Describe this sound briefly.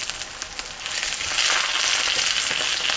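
Chinook salmon fillets frying skin-down in hot oil and butter in a cast-iron pan, a steady sizzle.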